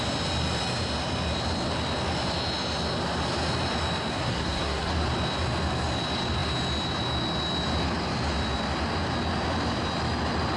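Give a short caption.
Rolls-Royce Avon turbojets of an English Electric Canberra running as the jet taxis, a loud steady whine over a rumble.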